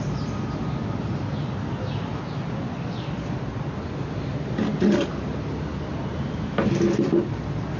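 Steady outdoor background noise with a few faint bird chirps, broken by two short, loud knocking noises, one about five seconds in and a rattling cluster of three about seven seconds in.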